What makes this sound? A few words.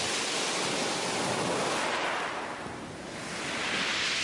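ocean waves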